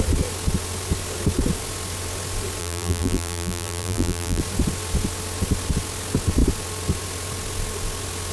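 Steady low electrical hum with a faint higher tone, under about a dozen soft low thumps at irregular intervals, some in quick pairs, from the desk and mouse being handled while drawing.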